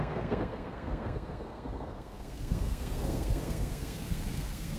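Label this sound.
thunderstorm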